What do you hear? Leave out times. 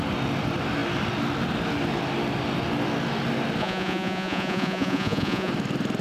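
Twin turboprop engines and propellers of an American Eagle ATR airliner running as it rolls along the runway.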